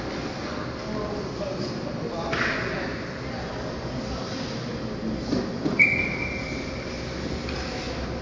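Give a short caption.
Ice hockey game sounds in an indoor rink: steady arena noise and spectator chatter.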